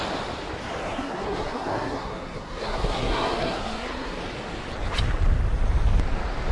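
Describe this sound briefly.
Small surf washing up onto a sand beach, with wind on the microphone.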